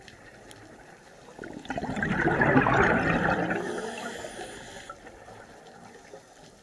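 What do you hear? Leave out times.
Scuba diver breathing through a regulator underwater.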